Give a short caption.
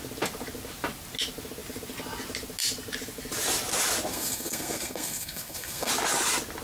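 Small cardboard box being handled and its packing tape slit open with a utility knife.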